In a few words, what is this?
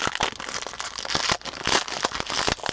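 foil wrapper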